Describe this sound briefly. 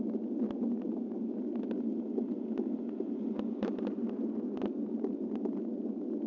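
Wind buffeting the microphone of a camera riding along on a moving bicycle: a steady dense rush, with frequent small knocks and rattles from the ride.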